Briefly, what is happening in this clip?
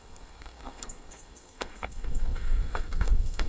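Scattered light clicks and taps of food packaging and containers being handled on a camp table.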